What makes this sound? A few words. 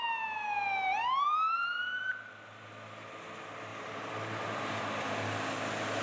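fire truck siren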